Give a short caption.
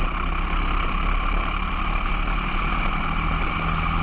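Briggs & Stratton 206 four-stroke single-cylinder kart engine running at racing speed, heard from on board the kart.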